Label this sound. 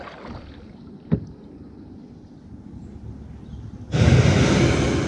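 kayak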